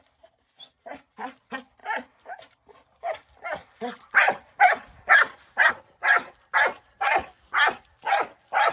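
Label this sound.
dog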